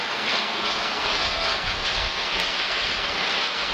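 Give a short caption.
Boeing 787-8 Dreamliner's two Rolls-Royce Trent 1000 turbofans at takeoff power as the airliner climbs out overhead: a loud, steady jet noise with whining tones that slowly fall in pitch as it passes.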